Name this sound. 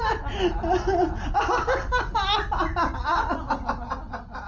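laughter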